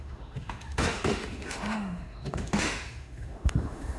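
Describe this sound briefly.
A partly filled plastic water bottle flipped and landing on a tile floor: several sharp knocks and clatters as it hits and tumbles.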